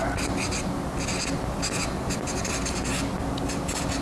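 Felt-tip marker writing on flip-chart paper: faint, scattered short scratches and taps as the letters of a word are drawn.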